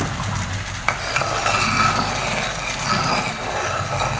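Chicken pieces in spice paste and water bubbling and sizzling in a pan, over a steady low hum, with a single click about a second in.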